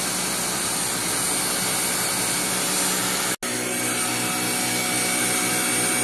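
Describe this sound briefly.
Electric centrifugal juicer motor running steadily under load, with a steady whine.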